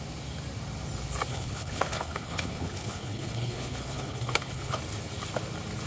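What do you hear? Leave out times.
Potting soil and potato roots crumbling and rustling as a potato plant is pulled apart from its dirt by hand, with a handful of small sharp ticks of falling clumps. Under it runs a steady low rumble.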